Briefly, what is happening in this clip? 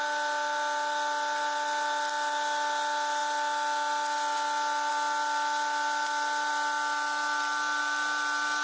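Industrial machine running with a steady, loud whine of several pitched tones over a hiss.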